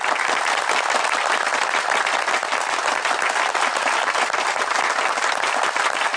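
Crowd applause: dense clapping that starts abruptly and thins out near the end.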